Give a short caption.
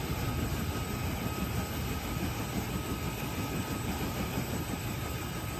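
Steady turbine noise of a Chinook helicopter on the ground, with a constant high whine over a loud rushing hiss.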